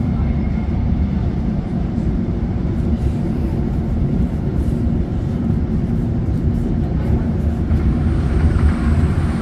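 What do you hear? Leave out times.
Cabin noise of a Class 156 Sprinter diesel multiple unit on the move: a steady low rumble from the underfloor diesel engine and wheels on rail, with a constant hum.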